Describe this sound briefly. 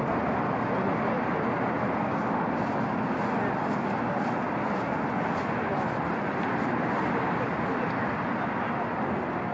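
Street traffic noise from passing vehicles.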